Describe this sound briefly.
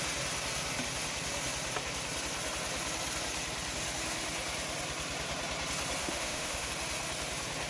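Homemade bandsaw mill running steadily as its blade saws lengthwise through a teak log, a continuous machine drone with sawing noise.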